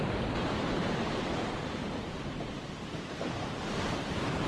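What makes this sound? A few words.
surf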